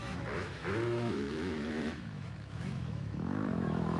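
Motocross bike engines revving on a dirt track. Near the end one bike rises in pitch as it comes up close.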